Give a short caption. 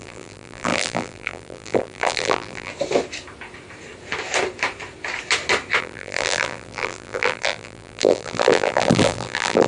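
Kittens scampering and scuffling on a wooden floor: scattered light taps and scratches of paws and claws.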